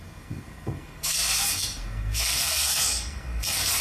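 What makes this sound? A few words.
cat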